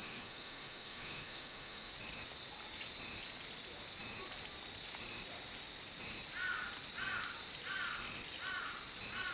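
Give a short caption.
Cicadas shrilling in a steady, loud summer chorus.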